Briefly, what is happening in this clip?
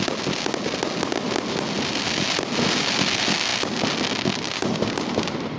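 Aerial fireworks going off in a continuous barrage: rapid, densely packed bangs of shells and stars bursting, over steady crackling.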